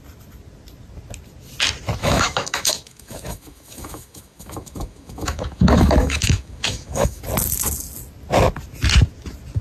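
Paper shopping bag rustling and scraping in short irregular bursts as kittens paw and bat at toys in and around it, with a louder thump and rustle a little past halfway.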